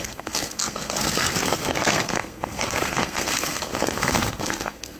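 Irregular crinkling and rustling close to the microphone, busiest in the first few seconds and dying down near the end.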